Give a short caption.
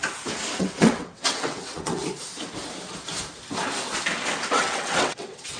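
Large cardboard box being opened and rummaged through by hand: flaps rustling and scraping, irregular knocks, and a couple of short squeaks as the packing inside is moved about.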